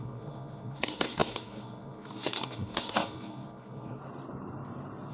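Thin plastic wrapping being torn and pulled off a small box, crinkling and crackling sharply in two clusters, about a second in and again between two and three seconds in.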